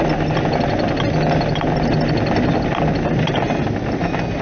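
Vehicle interior while driving slowly over a bumpy dirt track: a steady low engine and road hum, with a few short knocks and rattles from the body, mostly about two to three and a half seconds in.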